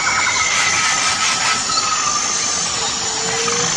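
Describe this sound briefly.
Birds calling.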